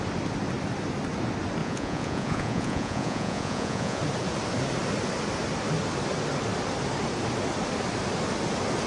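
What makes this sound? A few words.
waterfall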